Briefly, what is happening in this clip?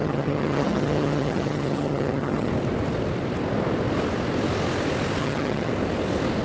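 Ocean surf washing onto a flat sandy beach, a steady rushing that swells now and then as waves break, with wind buffeting the microphone.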